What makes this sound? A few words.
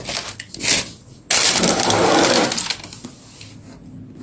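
tissue paper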